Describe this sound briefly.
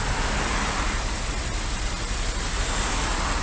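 Steady rumble of a motorcycle engine idling in stationary road traffic, with the even noise of the surrounding vehicles.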